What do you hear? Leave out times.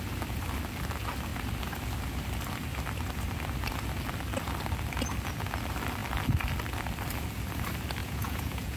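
Light rain falling on an umbrella: a steady hiss of drops with many small ticks and a low rumble underneath.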